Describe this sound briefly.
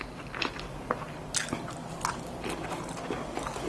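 A person chewing mouthfuls of carne asada fries, with many short crunches throughout.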